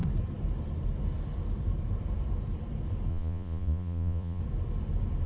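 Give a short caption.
Steady low rumble of a car driving along a paved road, its road and engine noise heard from inside the cabin.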